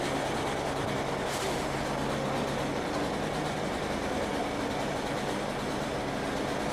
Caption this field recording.
Workers trimming a tree using a truck crane and a chainsaw. People talking in the background. Recorded with Zoom H2n (MS, on a tripod) from the rooftop of a nearby building.